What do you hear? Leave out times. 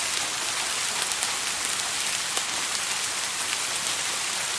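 Steady rain falling.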